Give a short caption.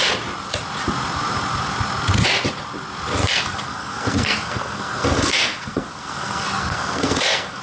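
A knife chopping a raw potato on a cutting board.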